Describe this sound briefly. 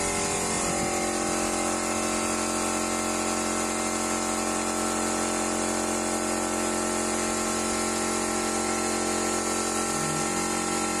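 Small portable piston air compressor running steadily, with the hiss of a compressed-air spray gun spraying PU wood polish.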